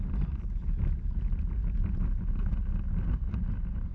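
Steady low rumble and rattle of a small electric Power Racing Series car heard through its own onboard camera as it drives over the pavement, with scattered clicks from the shaking chassis and wind on the microphone.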